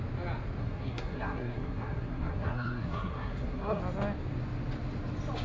Taoyuan - Checkout
in the Convenience stores, Sony PCM D50 + Soundman OKM II